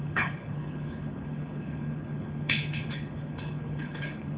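Small clicks and metallic clinks as an office chair's plastic caster wheel and chrome five-star base are handled during assembly. The sharpest clink comes about two and a half seconds in, followed by a few lighter taps, over a steady low hum.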